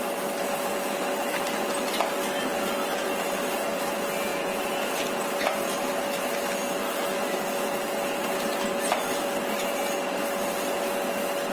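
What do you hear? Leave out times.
Single-die plate-making machine with a 12-inch die running.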